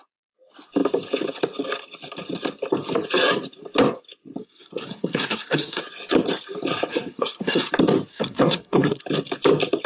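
Played-back recording of someone looking for a book: a run of rubbing, scraping and knocking that starts about half a second in, with a few sharper knocks along the way.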